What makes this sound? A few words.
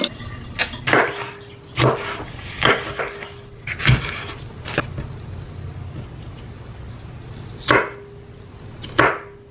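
knife chopping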